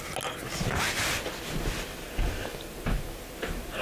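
Handling and movement noise: a sharp click about half a second in, a brief rustle about a second in, and a few faint knocks after that.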